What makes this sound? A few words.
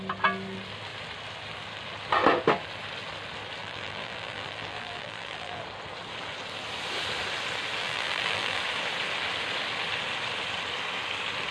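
cooking pot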